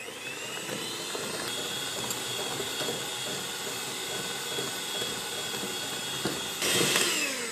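Electric hand mixer beating a thin cake batter in a plastic bowl. The motor whines up to speed at the start and runs steadily, gets louder shortly before the end, then winds down as it is switched off.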